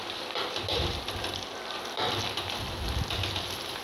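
Slotted metal spatula scraping and knocking against a stainless steel pan while ginger-garlic paste is sautéed with browned onions in oil, over a faint sizzle. A few sharp clinks, the loudest about two seconds in.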